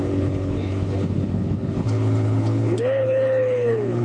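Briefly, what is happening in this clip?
Motorboat engine running steadily at speed, with water and wind noise.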